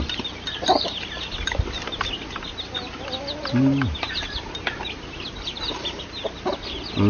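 Chickens: many short, high chirps from chicks, keeping up throughout, with a few brief low sounds mixed in.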